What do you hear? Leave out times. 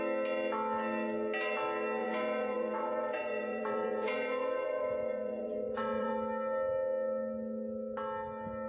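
Three church bells swinging on their yokes and ringing together in full peal, struck in a dense, irregular jumble.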